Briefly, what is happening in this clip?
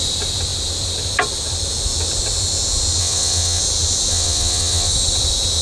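Dense insect chorus buzzing high and steady.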